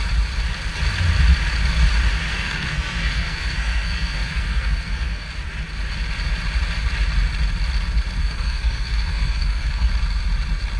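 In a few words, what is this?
skiing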